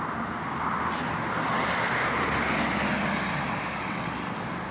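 A car passes by on the road: its tyre and engine noise swells to a peak about two seconds in, then fades away.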